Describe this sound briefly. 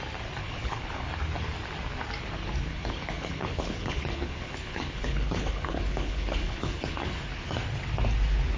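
Footsteps on wet paving in the rain.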